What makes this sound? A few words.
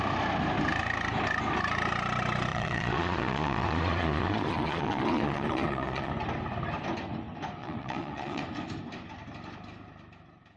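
tractor engine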